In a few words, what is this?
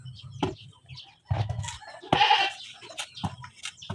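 cooking pot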